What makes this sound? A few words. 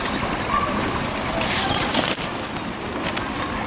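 fish net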